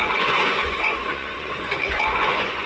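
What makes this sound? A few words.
frying meat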